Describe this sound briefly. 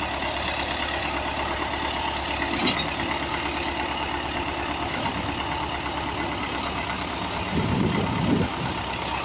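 Tractor engine idling steadily.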